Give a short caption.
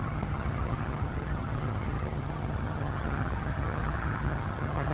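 Street traffic.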